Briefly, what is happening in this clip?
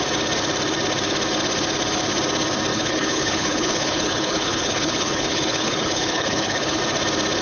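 Film projector running: a steady mechanical whir and rattle that never changes.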